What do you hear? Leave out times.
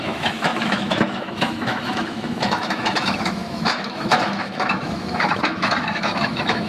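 Sany hydraulic crawler excavator working, its diesel engine running steadily under load as the steel bucket digs and scrapes through broken quarry rock, with many short knocks and clatters of stones.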